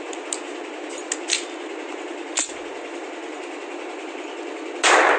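A .30 bore pistol firing a single film blank cartridge: one loud, sharp shot with a short ringing tail about five seconds in. Before it come three light clicks from the pistol being handled.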